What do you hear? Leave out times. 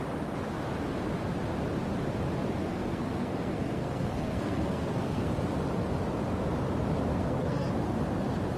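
Small ocean waves breaking and washing up a beach, a steady surf noise.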